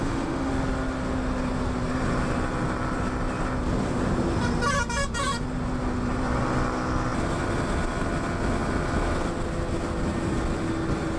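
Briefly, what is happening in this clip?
Motorcycle engine pulling hard at highway speed under heavy wind noise on the microphone.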